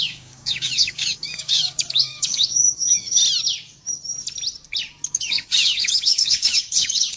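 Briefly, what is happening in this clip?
Bar-winged prinia (ciblek) singing vigorously: fast, high chattering chirps in long runs broken by brief pauses.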